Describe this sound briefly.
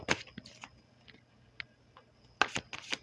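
Tarot deck being shuffled by hand.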